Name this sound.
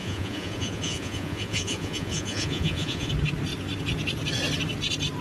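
paintbrush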